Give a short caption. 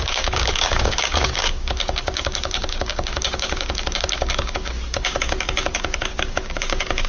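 Continuous typing on a stock, unmodified HHKB Pro 2 keyboard with Topre 45 g electrocapacitive switches and blank PBT keycaps, on a desk mat: a dense, steady run of key strokes broken by a few brief pauses.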